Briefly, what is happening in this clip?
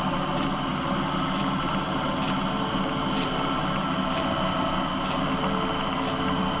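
Farm tractor's diesel engine running steadily under way, heard close up from a camera on its bonnet.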